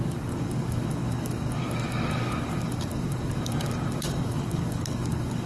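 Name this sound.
lock pick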